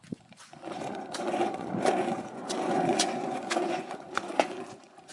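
Skateboard wheels rolling over pavement: a steady rolling noise that starts about half a second in and fades near the end, with several sharp clicks along the way.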